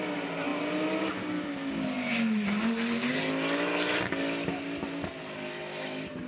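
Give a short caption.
Several rally cars, among them an Audi quattro and a Škoda Fabia WRC, going past hard one after another, engines revving up and dropping back through gear changes, with a few sharp cracks.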